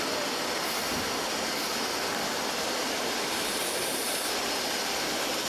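Steady, even hiss of room background noise, with a few faint clicks.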